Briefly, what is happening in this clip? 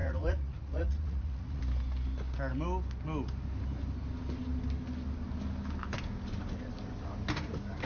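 Indistinct voices over a low steady rumble, with scattered clicks and knocks while a litter is carried by hand.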